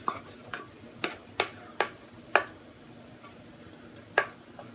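Kitchenware clinking and knocking: six short, sharp hits of utensils against dishes in the first three seconds, then one more about four seconds in.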